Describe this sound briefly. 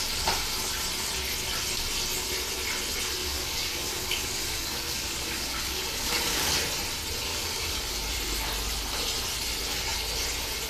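Water tap running steadily, its stream falling into a partly filled plastic bucket.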